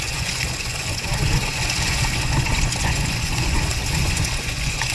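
Low, gusting wind rumble on the microphone out on open water, with a few faint clicks and knocks from fish and net being handled.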